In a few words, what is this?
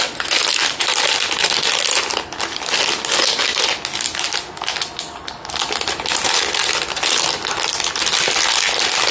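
plastic bag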